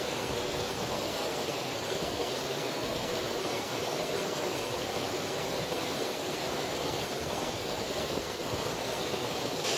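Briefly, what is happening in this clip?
Fast-flowing river water rushing in a steady, loud noise.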